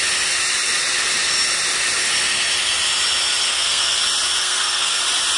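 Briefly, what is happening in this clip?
Power drill driving a spiral paint-mixing paddle in a can of wood stain, its motor running steadily.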